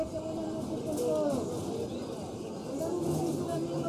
Guayaquil Ecuador - Mercado Caraguay
Caraguay Market located in the south of the city of Guayaquil Ecuador. This market is popular for selling seafood.